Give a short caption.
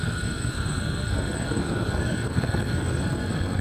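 Brushless electric motor and propeller of a FunJet foam RC plane whining, heard through heavy wind rush on its onboard camera.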